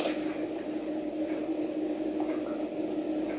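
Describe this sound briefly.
Open phone line while the call is being transferred, heard through the phone's speaker: a steady hum with faint hiss and background noise.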